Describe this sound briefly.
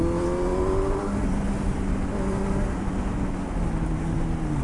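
Kawasaki Z900's inline-four engine heard from the rider's seat at speed, its note rising under throttle and dropping back several times as the rider shifts and rolls off, over a steady rush of wind noise.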